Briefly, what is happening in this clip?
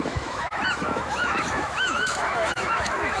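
Many Alaskan husky sled dogs yipping and barking at once, a faint chorus of short high overlapping calls with no pause.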